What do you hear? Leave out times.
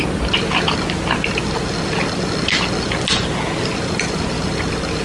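Close-miked chewing and biting of a person eating loaded beef bulgogi fries, with many small wet mouth clicks.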